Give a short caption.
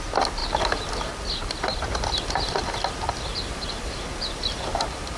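Irregular clicks and knocks of a 12 V lithium battery and its plastic wire connectors being handled and fitted into a Razor E95 scooter's battery compartment, with small birds chirping faintly.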